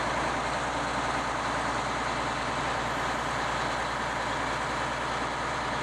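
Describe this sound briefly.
Mobile crane's diesel engine running loudly and steadily at a constant speed, powering the hoist while a pool shell hangs on the hook.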